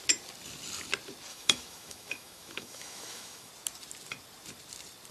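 Gears and parts of a 1950s Eaton limited-slip differential clicking and clinking as they are worked by hand inside the differential case: about ten small, sharp metal clicks at irregular intervals, the loudest about one and a half seconds in.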